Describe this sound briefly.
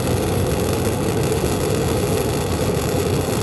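Self-shielded flux-cored welding arc from a Lincoln Electric SP-140T wire welder, burning with a steady, even noise. The wire feed speed is set too low, giving low current, globular droplet transfer and heavy spatter.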